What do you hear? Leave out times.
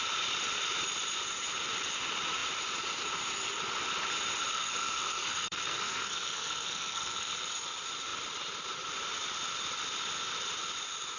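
Band saw running and cutting through short log sections fed by hand: a steady whining machine noise that holds level throughout.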